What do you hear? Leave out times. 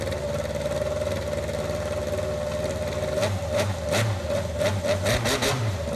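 800cc Ducati Desmosedici MotoGP race bike's V4 engine running on its stand at an uneven, pulsing idle.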